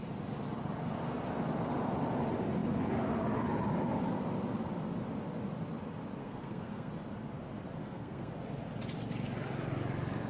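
A motor vehicle passing by, its noise swelling to a peak about three and a half seconds in and then fading. A fainter swell follows near the end, along with some light crackling.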